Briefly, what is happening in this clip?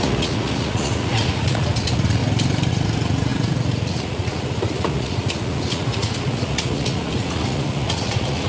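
Gas wok burners running with a steady low rumble while oil bubbles in a deep fryer and rice fries in woks, with frequent short clinks and scrapes of metal spatulas and ladles against the pans.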